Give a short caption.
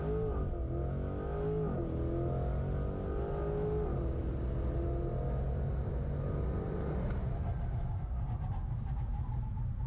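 2020 Chevrolet Corvette C8's mid-mounted 6.2-litre LT2 V8 under full-throttle acceleration, heard from inside the cabin, its note rising through the gears with quick upshifts.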